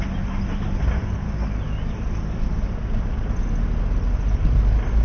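Vehicle engine running at a steady low rumble while driving through shallow floodwater on the road, getting a little louder near the end.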